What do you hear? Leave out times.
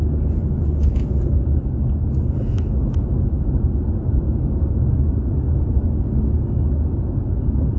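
Car driving, heard from inside.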